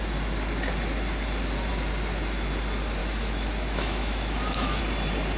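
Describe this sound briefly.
Steady road traffic noise: a continuous rumble of passing vehicles with no pauses.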